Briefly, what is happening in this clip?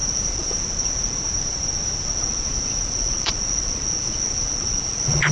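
A steady, high-pitched chorus of crickets trilling without a break.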